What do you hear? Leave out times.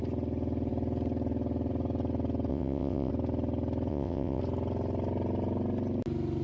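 ATV engine pulling a two-row planter.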